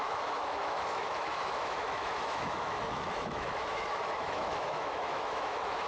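Blue passenger coaches of an Indian Railways express train running past on the adjacent track: a steady, loud rush of wheels on rail.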